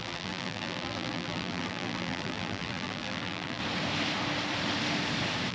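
Sea surf washing over rocks: a steady rushing that builds a little towards the middle, with some wind on the microphone.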